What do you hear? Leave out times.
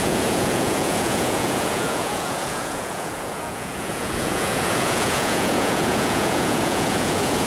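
Sea waves breaking and washing up a pebble beach.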